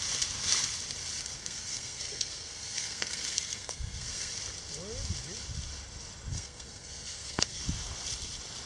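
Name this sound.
footsteps in grass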